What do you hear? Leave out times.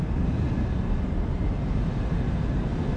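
Steady road traffic from cars and motorbikes passing on a busy multi-lane city street.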